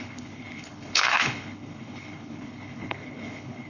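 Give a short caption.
Handling noise of small pieces of broken metal costume jewellery being put down and picked up.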